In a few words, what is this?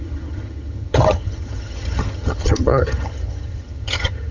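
boiling water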